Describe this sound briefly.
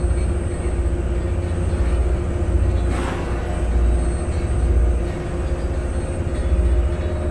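Vaporetto water bus's diesel engine running steadily under way, a constant low drone with a few steady tones over it, and water rushing along the hull.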